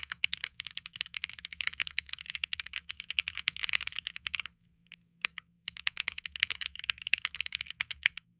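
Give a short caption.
Fast typing on a W1-AT mechanical keyboard with a 1.2 mm PCB, Cherry MX Black linear switches polished with diamond paste, and GMK Modern Dolch Light keycaps.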